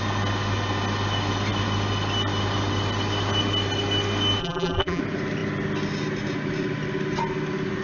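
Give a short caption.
Farm tractor engine running steadily, heard from inside the cab. The engine note shifts abruptly a few times.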